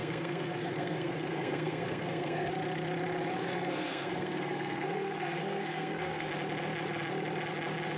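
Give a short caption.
Modified 120cc four-stroke drag motorcycles.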